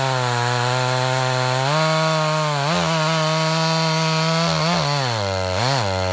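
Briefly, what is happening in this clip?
Freshly overhauled Husqvarna 254XP two-stroke chainsaw with an 18-inch bar and .325 chain, running at full throttle while cutting through a 25-inch sugar maple log.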